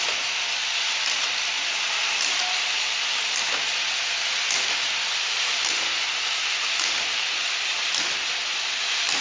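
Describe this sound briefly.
Child-resistant cap assembly and lining machine running.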